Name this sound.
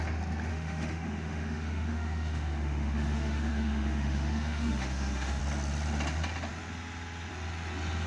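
track loader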